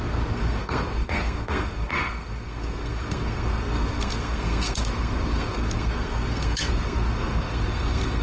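Knife blade carving curls from a piece of wood: four quick strokes about half a second in, then scattered lighter ticks, over a steady low rumble.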